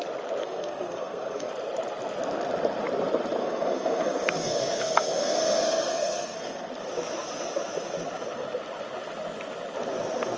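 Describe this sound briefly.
A scuba diver breathing through a regulator, heard through a camera's underwater housing.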